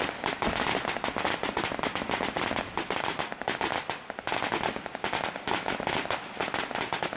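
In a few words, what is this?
cracks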